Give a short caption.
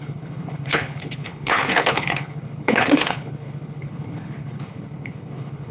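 Metal hand tools and parts clinking and knocking at irregular intervals during work on a scooter engine, with a few louder knocks and a short scraping rattle. A faint low steady hum runs underneath.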